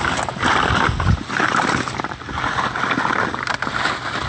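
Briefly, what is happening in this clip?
Sun-dried coconut halves knocking and clattering against each other as they are scooped up by hand and dropped into a cloth sack, in irregular bursts.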